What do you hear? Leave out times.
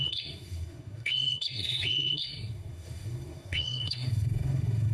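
Tailorbird (prenjak) singing loudly.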